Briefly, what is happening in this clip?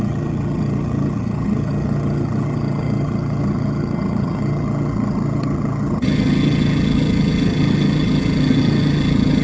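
Predator 2000 inverter generator's small single-cylinder four-stroke engine running steadily with an even hum. The sound shifts abruptly in level and tone several times.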